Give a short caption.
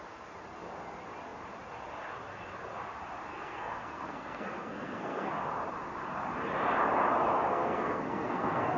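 Bombardier CRJ900's twin rear-mounted GE CF34 turbofans at take-off thrust as the jet climbs out.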